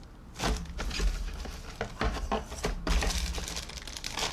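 Thin plastic shrink-wrap bag crinkling and rustling as a clear plastic model-kit sprue inside it is handled, with irregular light plastic clicks and knocks.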